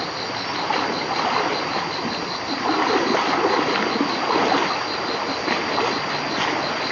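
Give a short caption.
Water splashing and trickling.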